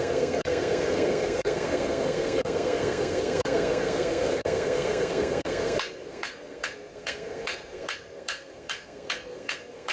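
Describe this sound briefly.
A loud steady rushing noise.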